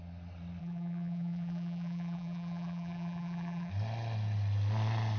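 Lamborghini Aventador's V12 engine running steadily as the car creeps along. About three and a half seconds in it turns deeper and louder as the car pulls away, then cuts off abruptly near the end.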